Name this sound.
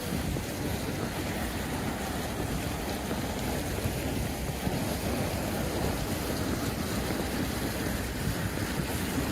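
rushing noise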